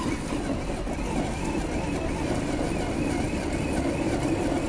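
Absima CR 3.4 Sherpa RC rock crawler's electric motor and geared drivetrain whining under throttle as it climbs a steep rock face. It sets off at the start with a steady running noise and a wavering higher whine.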